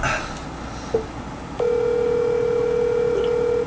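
Telephone ringback tone heard over a phone's speaker: one steady tone lasting about two seconds, the outgoing call ringing while it waits to be answered. A brief short tone comes about a second in, before it.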